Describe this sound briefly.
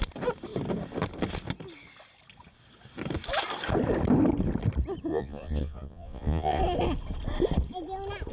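Water splashing and sloshing in a shallow inflatable pool.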